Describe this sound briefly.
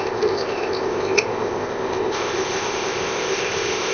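Beef sizzling in a hot cast-iron skillet.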